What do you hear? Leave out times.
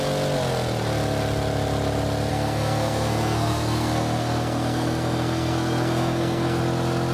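Chevrolet Silverado's 6.0-litre V8 held at high revs through a burnout while the rear tyres spin.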